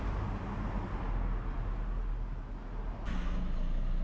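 Road traffic passing on a street: a steady engine and tyre rumble that grows louder about three seconds in, with a brief hiss at that moment.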